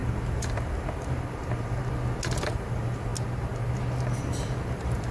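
A handful of small, scattered clicks and snips from a hand tool stripping the plastic insulation off car wiring, over a steady low hum.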